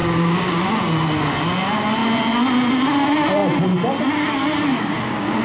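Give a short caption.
Radio-controlled racing boat engines running, their pitch rising and falling as they throttle up and down.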